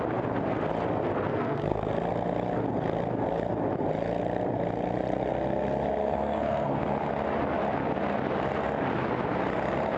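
Racing ride-on lawn mower engine running hard, heard close up from the driver's seat. Its pitch rises and falls a little with the throttle.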